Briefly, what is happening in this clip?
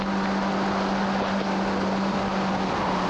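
Kawasaki SX-R 1500 stand-up jet ski's four-cylinder engine running at speed under a heavy rush of water and wind.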